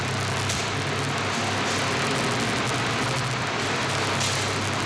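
A steady low hum with a hiss over it.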